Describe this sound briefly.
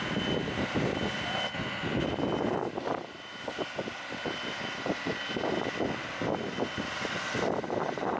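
Construction-site machinery running steadily, with a constant hum and some thin high whining tones.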